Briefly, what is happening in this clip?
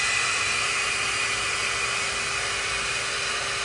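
GHD Duet 2-in-1 hot air styler running, its fan blowing a steady hiss of hot air with a faint steady whine as it is drawn down wet hair.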